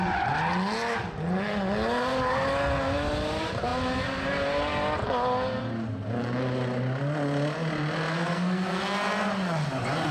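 Rally car engines revved hard at speed, their pitch climbing and dropping back again and again with the gear changes, the sound cutting from one car to the next twice. The cars include a BMW 3 Series (E21) at the start and a Peugeot 205 near the end, whose engine note climbs steadily as it approaches.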